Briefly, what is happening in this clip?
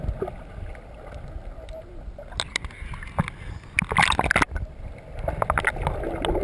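Muffled underwater sound through a camera's waterproof housing.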